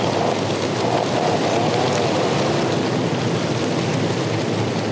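Steady outdoor ambience of wind and distant sea surf, an even hiss with no distinct events.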